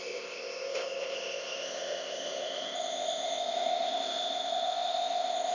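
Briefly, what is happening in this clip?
Two 64 mm electric ducted fans driven by 4000 kV outrunner motors on a 4-cell lipo, spooling up.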